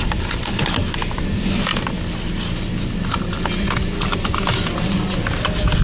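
Scattered light plastic clicks and taps from gloved hands handling a car's steering-column clock spring (spiral cable), with a soft thump at the start.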